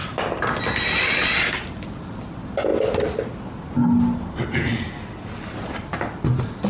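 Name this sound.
impact wrench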